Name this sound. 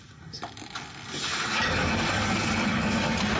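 cell door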